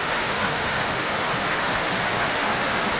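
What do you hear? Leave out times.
Steady rain falling, an even dense patter with a few sharper drop hits now and then.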